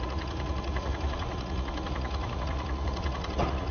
Braunschweig Hauptbahnhof, Gepäcktransportband, rec 2004
Brunswick, Germany